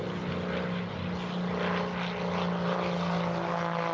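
Pitts Special biplane's piston engine and propeller droning steadily in a low inverted pass, growing louder as the plane approaches.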